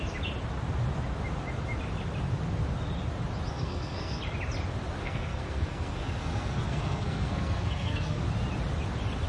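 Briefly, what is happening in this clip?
Outdoor ambience: scattered short bird chirps and quick trills over a steady background hiss.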